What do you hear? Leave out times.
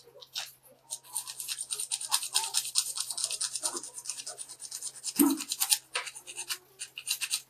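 Hand-held saw blade cutting through a plastic water pipe in quick rasping strokes.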